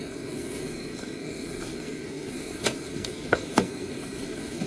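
A car's driver door is unlatched and pushed open: a few sharp clicks and knocks from the handle and latch in the second half, over a steady low hum.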